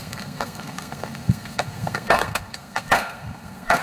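Wooden baton striking the back of a hatchet set in a bone-dry, hard log, batoning it along a natural crack to split it: a few light taps, then three loud, sharp knocks under a second apart.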